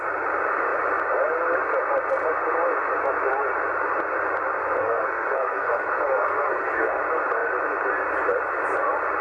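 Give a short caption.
A distant CB station's voice received in lower sideband on a Yaesu FT-450 transceiver's speaker: a narrow, steady hiss of band noise with a weak voice buried in it.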